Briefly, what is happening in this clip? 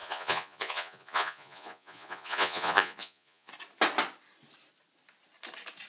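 Plastic-and-cardboard action figure packaging crinkling and rustling in repeated bursts as it is pulled apart.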